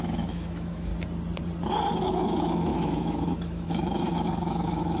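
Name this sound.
dog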